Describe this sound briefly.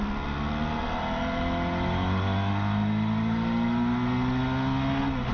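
Motorcycle engine heard from the rider's seat at track pace, its revs climbing and falling repeatedly: several quick drops in pitch as it shifts up, and slower sinking falls as it slows for corners.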